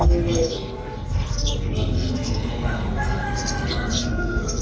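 Small birds chirping over and over, with a rooster crowing once in one long drawn-out call about three seconds in. There is a brief low thump just after the start.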